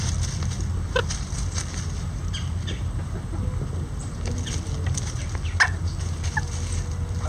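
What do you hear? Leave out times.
Bantam chickens foraging in dry leaf litter.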